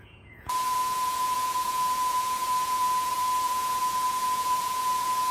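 A steady 1 kHz beep, the test-pattern tone that goes with TV colour bars, cuts in about a second in and holds over a hiss like static.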